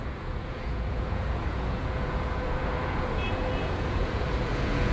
古亭市場, Da’an Dist., Taipei City - Walking in the traditional market
Walking in the traditional market, Small alley